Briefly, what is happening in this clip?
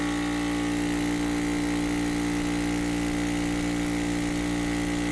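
Craftsman air compressor running steadily, its electric motor and pump giving a loud, even hum with a strong steady tone.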